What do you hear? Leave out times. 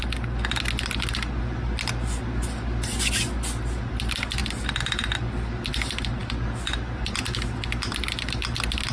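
Typing on an Akko Alice Plus mechanical keyboard with lubed Akko Wine Red linear switches, a polycarbonate plate, full foam and ASA-profile keycaps: a dense, steady run of keystroke clacks.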